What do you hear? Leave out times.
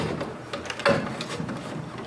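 Sheathed electrical cable being pushed into a plastic electrical box and pulled through by hand: irregular scraping and rustling with clicking knocks against the box.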